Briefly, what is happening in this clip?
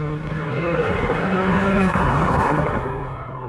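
Ford Fiesta ST with an upgraded Revo RT330 turbo accelerating hard toward the listener, its engine note climbing steadily.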